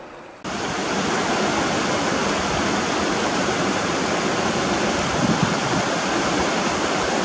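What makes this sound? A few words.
river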